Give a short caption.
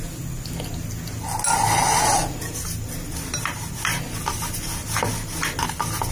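Wooden rolling pin rolling out roti dough on a round wooden rolling board, with irregular light knocks and clicks of the pin on the board.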